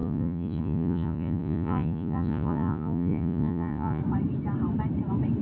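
Jet airliner cabin noise during the climb: a steady low rumble of engines and airflow with no letting up.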